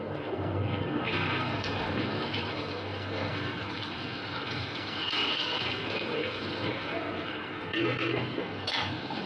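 A steel ladle spreading and scraping chicken masala over rice in a metal pot, over a steady hiss, with several sharp clinks of the ladle against the pot in the last two seconds.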